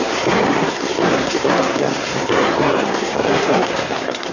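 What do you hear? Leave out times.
Many fireworks going off at once: a dense, unbroken rattle of bangs and crackles, with rocket trails rising through the smoke.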